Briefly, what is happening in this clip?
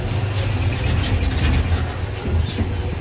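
Passenger lift car running as it travels down.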